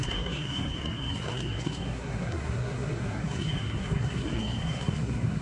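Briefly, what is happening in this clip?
Street traffic noise: motorbikes and cars running past, with a heavy low rumble.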